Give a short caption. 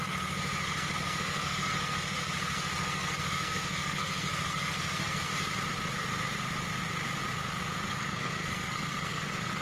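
Band saw ripping a log lengthwise, running steadily with a high whine over the throb of the 24 hp Dongfeng diesel engine that drives it.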